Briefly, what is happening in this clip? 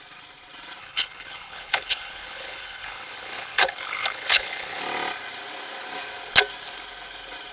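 Off-road dirt bike engine running at a steady, low speed over a rough forest trail. Several sharp knocks from the bike jolting over bumps stand out above it.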